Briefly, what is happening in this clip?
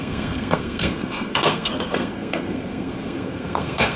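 Knife and utensils clinking against camping pots and bowls while meat is cut up for soup: a dozen or so irregular sharp clinks, some ringing briefly.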